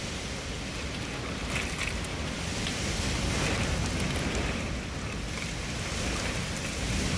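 Strong gusting wind with heavy rain, the wind buffeting the microphone with a low rumble. The gusts swell about halfway through and again near the end.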